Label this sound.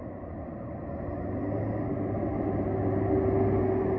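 fire truck siren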